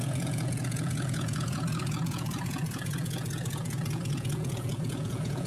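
Engines of Model A–style hot rods running at low speed as the cars creep past: a deep, steady exhaust rumble with a fast pulsing beat.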